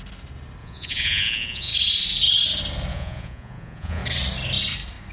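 Budgerigars chirping: a run of high chirps in the first half, then a few shorter chirps near the end.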